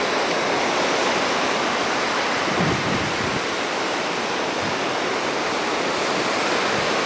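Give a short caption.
Ocean surf: waves breaking and whitewater washing ashore in a steady rush, with wind gusting on the microphone a few times.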